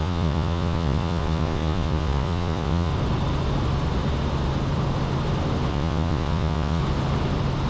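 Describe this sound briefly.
Helicopter in flight: a steady, loud drone of rotor and engine that holds unchanged throughout, with a strong low hum under a broad rushing noise.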